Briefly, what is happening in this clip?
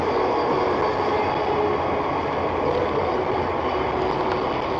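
Steady road noise heard from inside a car's cabin on a wet highway: tyre hiss off the wet surface under a constant engine and wind drone.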